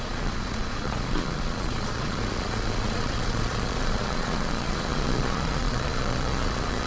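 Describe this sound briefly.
A motor vehicle's engine running close by over steady street noise.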